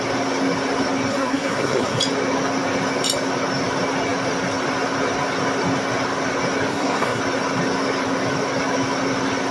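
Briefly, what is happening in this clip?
Metal lathe running steadily, its chuck turning a metal part while the cutting tool takes a cut, a constant machine hum under the cutting noise. A few short sharp clicks sound over it, about four in all.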